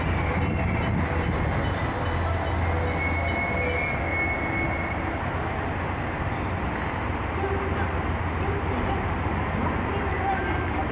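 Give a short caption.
Chizu Express HOT7000-series diesel multiple unit rolling slowly along the platform and coming to a stop, with a steady low rumble from its diesel engines and running gear. A few brief, faint high squeals come from the wheels.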